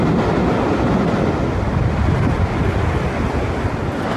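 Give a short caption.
Ocean surf washing onto a beach with wind on the microphone.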